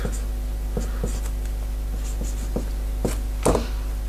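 Marker pen writing on a board in a series of short, faint strokes, with one sharper click near the end, over a steady low hum.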